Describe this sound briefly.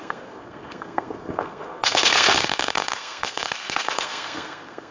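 Consumer fireworks going off.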